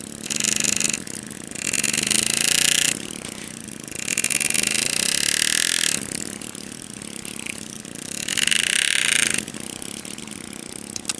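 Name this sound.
engraving graver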